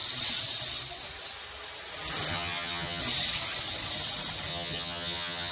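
Handheld spray gun hissing as it sprays a wall. It stops for about a second after a second and a half, then starts again.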